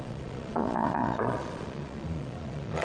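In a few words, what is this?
door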